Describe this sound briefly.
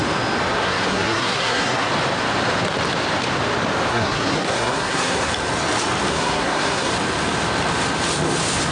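Steady, loud hiss of pancake batter frying in oil on a hot griddle, with a faint steady whine and low hum under it and a few light clicks.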